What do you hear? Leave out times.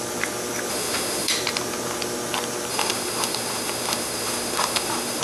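Small clicks and ticks of a nut driver engaging and turning the assembly bolts of an outboard fuel pump body as they are run in snug by hand.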